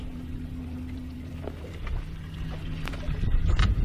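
Boat motor idling: a low steady hum with a few light clicks, louder near the end.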